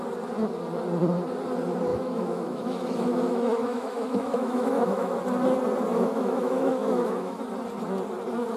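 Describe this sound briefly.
Wasp buzzing in flight close by: a steady wingbeat hum that wavers slightly in pitch and loudness as it hovers and circles.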